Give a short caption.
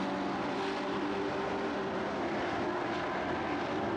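Several dirt-track race trucks' engines running together around the oval, a steady overlapping engine sound whose pitch slowly rises and falls as the trucks go around.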